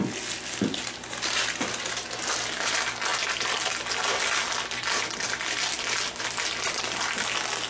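Two sharp knocks about two-thirds of a second apart, then continuous crinkling and rustling of packing material being handled.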